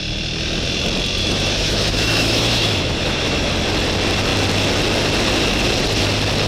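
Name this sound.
motorcycle engine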